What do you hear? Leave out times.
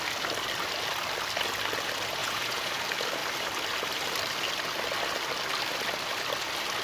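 A small stream pouring over rocks in a little cascade.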